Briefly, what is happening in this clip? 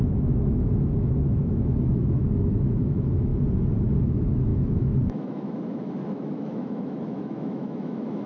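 Steady in-flight jet aircraft noise, engine and airflow rumble as heard on board the tanker.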